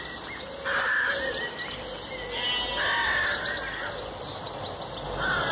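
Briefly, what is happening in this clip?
Outdoor birdsong.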